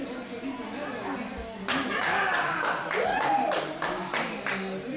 amsterdam, marnixstraat, melkweg cafe
at the melkweg cafe in the afternoon, watching the soccer wm quarterfinal with a group of dutch fans - shouts and screams of pleasure at the end of the game
city scapes international - social ambiences and topographic field recordings